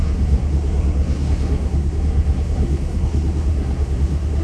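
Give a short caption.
Corvette Stingray's 6.2-litre V8 idling steadily with an even low pulse while the power-retractable hardtop closes, a few faint mechanical clicks from the roof mechanism over it.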